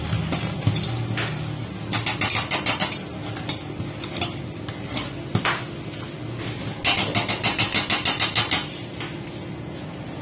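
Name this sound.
wire strainer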